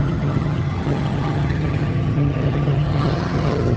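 Car engine running at low revs as a car rolls slowly by, with a brief rise in pitch near the end.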